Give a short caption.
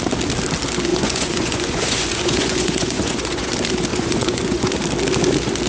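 Outdoor ambience in falling snow: a steady hiss over a low drone.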